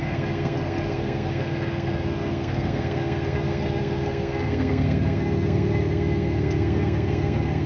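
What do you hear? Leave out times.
John Deere 4066R compact tractor's diesel engine running steadily as it drives along pulling the spray boom.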